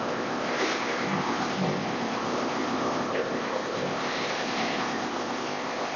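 Water jetpack in hovering flight: a steady, loud rush of its twin water jets spraying down onto the lake, with a low steady engine hum from the pump that feeds it through the hose.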